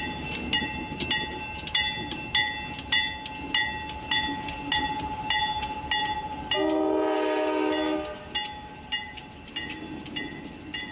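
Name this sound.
diesel locomotive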